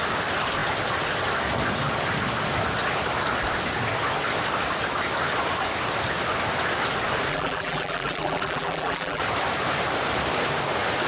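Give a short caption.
Heavy rain falling steadily, a dense even hiss of many drops.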